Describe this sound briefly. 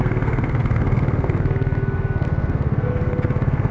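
Royal Enfield Classic 350's single-cylinder engine running steadily while the bike is ridden, a dense low beat of its firing heard from on board.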